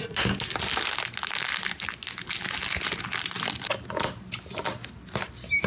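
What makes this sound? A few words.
plastic bag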